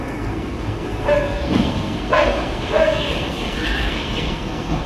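A dog barking, four or five short barks about one to three and a half seconds in, over a steady low background rumble.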